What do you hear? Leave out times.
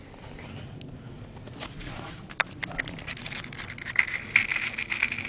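Thin, clear lake ice cracking and ringing as a dog walks across it: scattered sharp cracks and clicks.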